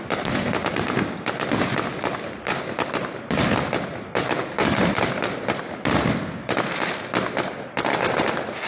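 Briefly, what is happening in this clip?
Fireworks display: dense volleys of sharp bangs and crackling from bursting shells, each volley dying away in echo.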